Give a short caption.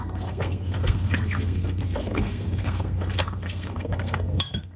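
Close-miked eating of curry and rice by hand.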